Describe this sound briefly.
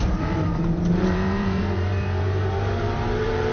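Car engine heard from on board during a hard autocross run, revs climbing and dropping several times as the driver accelerates, shifts and lifts between corners.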